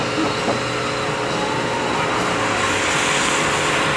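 A car engine in the distance, revving with a rising pitch and growing louder toward the end as the car approaches along the track.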